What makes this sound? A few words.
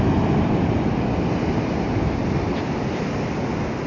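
ocean surf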